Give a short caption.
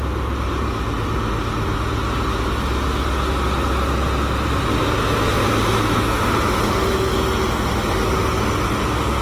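HST power car's MTU 16V4000 diesel engine under power, accelerating away from a standstill.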